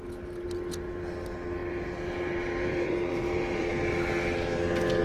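Engine of a passing motorboat: a steady drone, unchanging in pitch, growing louder as it approaches.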